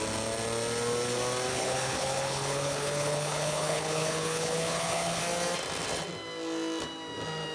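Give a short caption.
Supercharged BMW E46 330ci's 3.0-litre M54 inline-six making two full-throttle pulls on a chassis dyno.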